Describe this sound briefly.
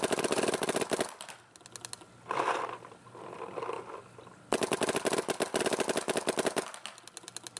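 Vicious Geo 2 paintball marker with a Unitech barrel, firing rapid strings of shots.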